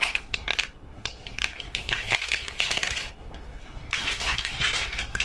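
Plastic grocery packaging and a mesh produce bag crinkling and rustling as they are handled. The rustling comes in two spells, with a short pause a little after the middle.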